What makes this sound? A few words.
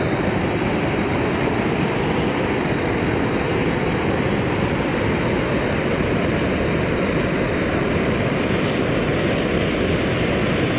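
blowtorch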